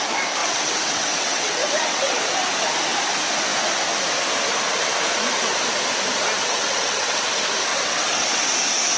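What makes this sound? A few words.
waterfall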